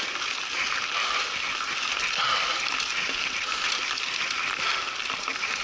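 Mountain bike tyres crunching over loose gravel, with rattling and quick clicking from the bike as it rolls downhill.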